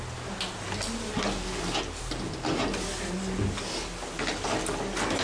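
Scattered, irregular small clicks and taps of pens and pencils on paper and tabletops as people write and draw, over a low steady hum in a quiet room.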